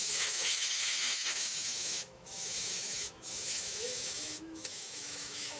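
Can of compressed air spraying in four hissing bursts: one long blast of about two and a half seconds, then three shorter ones of about a second each, the last fainter. It is blowing dust off a phone's LCD screen.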